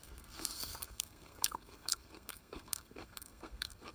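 A person chewing a mouthful of raw, sinewy camel meat: faint, irregular clicks and smacks of the mouth, a few a second.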